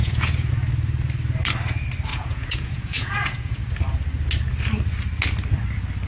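Dry twigs snapping with sharp, separate cracks, about five of them spread over a few seconds, as kindling is broken and laid for a fire; the third crack is the loudest.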